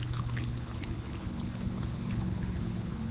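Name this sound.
cat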